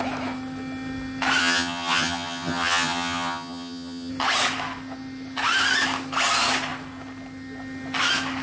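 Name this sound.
RC car motor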